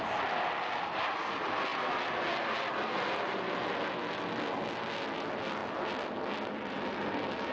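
Steady, loud jet noise from four F/A-18 Hornets flying overhead in a tight diamond formation.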